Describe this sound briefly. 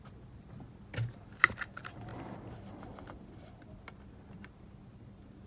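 Small clicks and taps of metal tweezers and fingers against the plastic and metal cassette mechanism of an opened Sony Walkman EX610 as its old, snapped drive belt is picked out.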